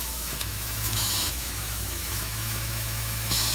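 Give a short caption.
Cylinder-arm overlock sewing machine with an AP26S automatic backlatch system running over a steady factory hum.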